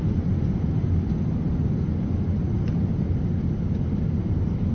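Steady low rumble of a jet airliner's cabin noise in flight, heard from a passenger seat.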